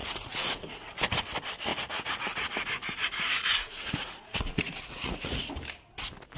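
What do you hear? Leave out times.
Packaging being handled: cardboard box flaps, polystyrene end blocks and plastic wrap rustling, scraping and crinkling irregularly, with many small clicks, as the packed soundbar is worked out of its box.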